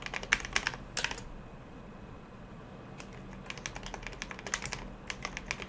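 Typing on a computer keyboard: rapid key clicks in two bursts, one in the first second or so and a longer one from about three seconds in to near the end, as an email address is entered.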